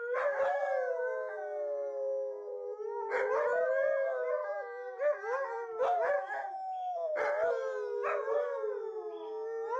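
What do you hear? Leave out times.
Three Alaskan Malamutes howling together in an overlapping chorus, their howls gliding up and down in pitch.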